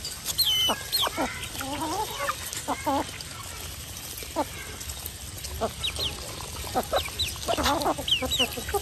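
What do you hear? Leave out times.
Mixed flock of domestic geese, ducks and chickens feeding, with many short overlapping calls scattered throughout.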